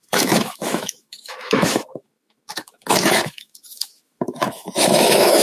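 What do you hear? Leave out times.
Box cutter slicing through the packing tape on a cardboard shipping box.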